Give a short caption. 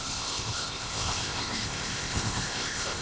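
Handheld electric circular saw cutting through an aluminium boat-propeller blade, trimming the blade tip down: a steady, high-pitched hissing cutting noise.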